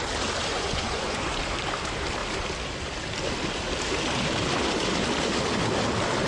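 Ocean surf washing on the shore, a steady rush of water that swells louder over the last few seconds.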